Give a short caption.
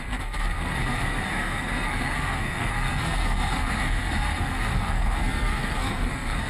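Wind rushing and buffeting over a helmet-mounted camera's microphone, with tyre noise on tarmac, from a downhill mountain bike descending a paved road at speed.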